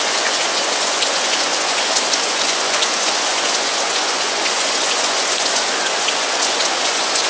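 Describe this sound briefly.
Steady rain falling on the water of a river canal and its grassy banks, an even hiss with many scattered sharp ticks from single drops landing close by.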